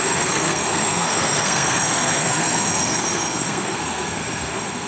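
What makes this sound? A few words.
passenger train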